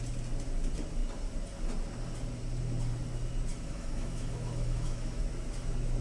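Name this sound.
elevator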